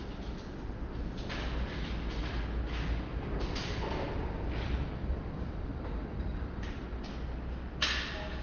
Kon. Maria Hendrikaplein, Gent, België - Fietsenstalling Gent St. Pieters
Underground bicycle parking, trains passing overhead